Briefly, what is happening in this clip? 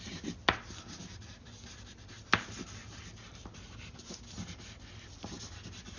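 Oil pastel scribbling across paper in quick handwriting strokes, a faint, dry rubbing and scratching, broken by a few sharp clicks.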